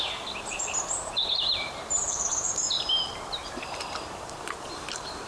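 Small birds chirping and trilling, several short high calls in the first half, over a steady faint outdoor hiss. A few faint light clicks follow in the second half.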